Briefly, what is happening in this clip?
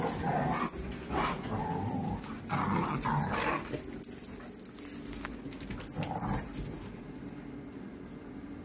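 Dogs play-fighting: a pit bull-type dog and puppies growling and yipping in short, irregular bursts, with scuffling.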